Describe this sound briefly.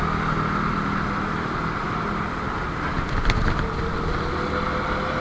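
Steady motorcycle engine and road noise while riding in slow, dense city traffic, with other motorbikes and vehicles close around.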